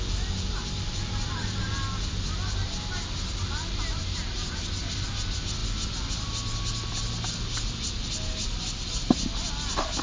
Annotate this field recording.
in the Park, traffic sound, Cicadas, Garbage clearance time, Binaural recordings, Sony PCM D100+ Soundman OKM II